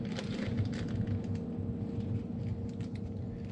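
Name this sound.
plastic bag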